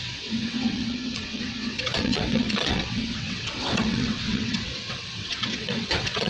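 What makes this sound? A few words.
sewing machine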